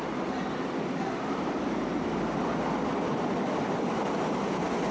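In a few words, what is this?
rumble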